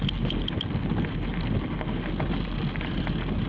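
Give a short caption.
Knobby mountain bike tyres rolling and crunching over loose gravel, with the bike rattling and some wind on the microphone.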